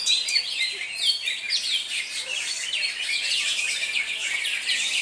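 Caged cucak hijau (green leafbirds) singing a dense, unbroken stream of fast chirps and trills, with several birds going at once.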